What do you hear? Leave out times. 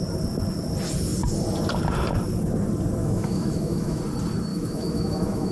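Outdoor creek ambience: an insect's thin, steady high-pitched trill that breaks off and resumes, over a low steady rumble.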